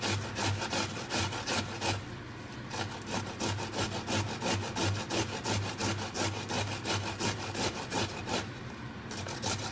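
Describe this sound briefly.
Vegetables being shredded by hand on a stainless steel box grater.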